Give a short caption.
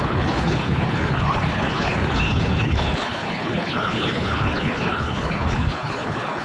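Steady outdoor background noise with scattered short bird calls and chirps throughout.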